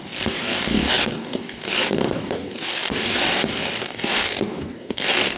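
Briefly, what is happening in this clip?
Fireworks display.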